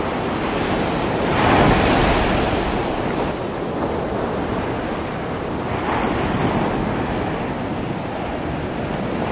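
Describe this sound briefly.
Ocean surf breaking on a sandy beach.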